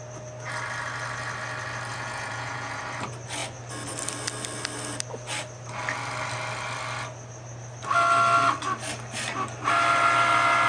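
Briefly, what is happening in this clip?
Cricut Maker cutting machine working a pen-drawing job: its motors whine in short, irregular bursts as the carriage and mat rollers move, with frequent small clicks over a steady low hum.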